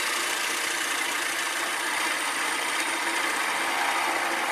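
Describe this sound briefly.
Wood lathe running while a hand-held turning tool cuts into the inside of a spinning square bowl blank.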